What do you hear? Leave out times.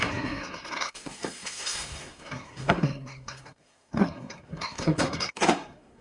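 Household items being handled: a run of clicks, light clinks and rustles as hangers, plastic cart drawers and a sink rack are moved and set in place.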